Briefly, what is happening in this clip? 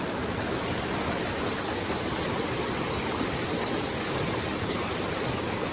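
Mountain river running over boulders.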